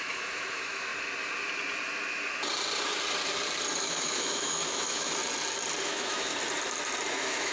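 Electric hand mixer running steadily, its beaters whisking egg in a glass bowl; it gets louder about two and a half seconds in.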